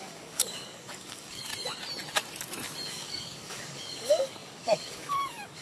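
Outdoor forest ambience with faint high chirps and a few sharp clicks; near the end come several short squeaky calls that slide up and down in pitch.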